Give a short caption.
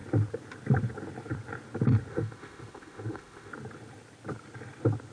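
Irregular knocks and rustling from a person shifting about in a kayak among reeds.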